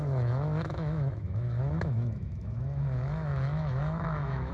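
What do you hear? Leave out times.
Trophy truck engines racing, in several short clips. In the first, the engine's pitch swings up and down again and again as the throttle is worked. After a cut, a truck's engine climbs in pitch and passes loudly.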